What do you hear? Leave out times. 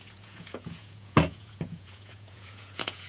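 A thin walnut guitar side being worked by gloved hands over a hot bending iron: scattered scraping, rustling and crackling as the wood is pressed and slid against the iron, with sharp knocks where the side clanks against the iron.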